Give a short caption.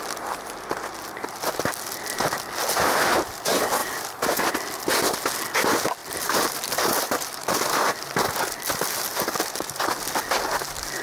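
Footsteps crunching through snow and dry brush, an irregular run of crunches and rustles as the walker pushes past twigs and dead grass.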